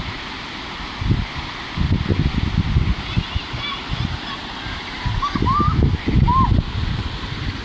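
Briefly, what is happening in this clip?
Stream water rushing over rocky rapids as a steady hiss, with gusts of wind buffeting the microphone.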